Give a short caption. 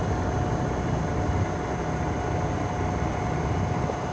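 Steady engine and road noise from a service truck driving on a mine haul road, heard inside the cab, with a constant thin whine over the low engine hum.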